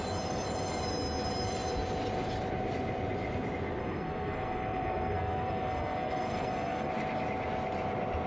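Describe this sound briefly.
1:29-scale model diesel locomotives and freight cars rolling past close by, with a steady tone from the locomotives running over the dense rolling noise of the wheels.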